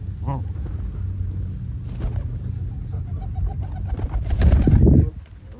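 Mixed flock of Canada geese, feral pigeons and mallards feeding at close range, with a few short bird calls. About four and a half seconds in, a loud rushing noise swells for about a second and cuts off suddenly.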